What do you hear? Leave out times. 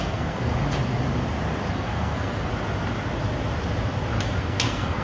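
Steady low rumble and hiss of background noise.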